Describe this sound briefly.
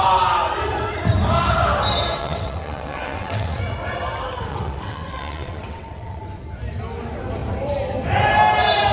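Indoor volleyball being played in a large echoing gym: several sharp ball strikes and bounces, with players' voices calling and shouting in between.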